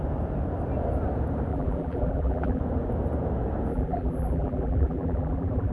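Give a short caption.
Steady low outdoor rumble at an even level, with no distinct event standing out.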